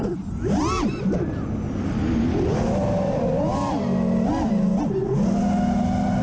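FPV freestyle quadcopter's motors and propellers whining. The pitch swoops sharply up and down with each throttle punch, about a second in and again near the end, and holds fairly steady between.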